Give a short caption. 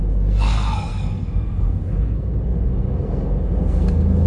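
Car engine and road rumble.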